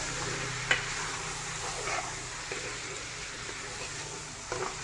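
Mutton pieces sizzling steadily as they fry in an aluminium pressure cooker, stirred with a metal spoon that knocks and scrapes against the pot a few times.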